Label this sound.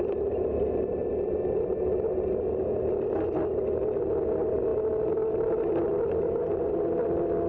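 car engine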